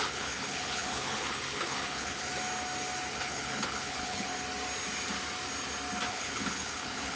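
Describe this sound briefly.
Yellow canister vacuum cleaner running steadily with a constant whine as its floor nozzle is pushed over tiles.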